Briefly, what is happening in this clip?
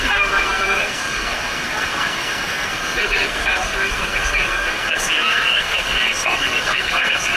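Steady rush of whitewater rapids, with people's voices talking and calling out on and off over it.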